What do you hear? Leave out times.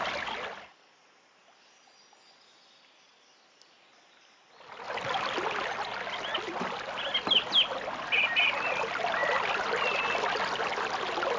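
Creek water flowing with a steady rush, with songbirds calling over it in short chirps and whistled phrases.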